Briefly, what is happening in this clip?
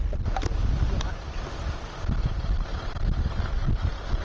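Land Rover 4x4 engine running as it works slowly over rough, grassy ground, heard under heavy wind buffeting on the microphone.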